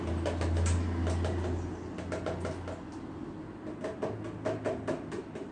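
Boiled pumpkin chunks dropping and being knocked out of a container into a blender jar: a string of light taps and clatters in two bursts, over a low hum that fades about one and a half seconds in.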